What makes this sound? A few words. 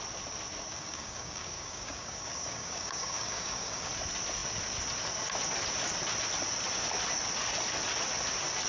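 insects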